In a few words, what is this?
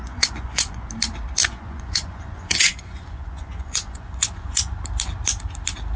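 folding knife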